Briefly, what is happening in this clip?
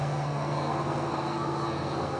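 Steady low hum of a running motor, with a fainter even hiss over it.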